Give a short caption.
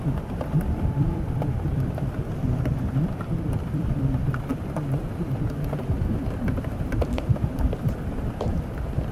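Steady rain ambience, a constant wash of falling rain with scattered small drop ticks over a low, even rumble.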